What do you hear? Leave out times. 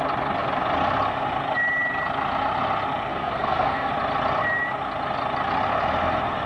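Steady running noise of heavy vehicles, a lumber truck and a loader, with a few short high beeps at irregular times.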